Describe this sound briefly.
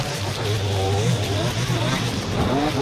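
Gas string trimmers running steadily at high throttle, cutting through dry dead weeds and brush.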